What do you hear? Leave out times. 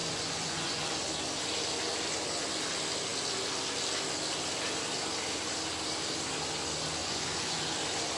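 Plaster spraying machine running steadily: a steady hum from the machine with an even rushing hiss from the spray gun as gypsum plaster is sprayed onto a wall.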